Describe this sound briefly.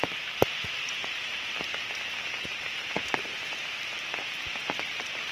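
Rain falling: a steady hiss with scattered sharp drips.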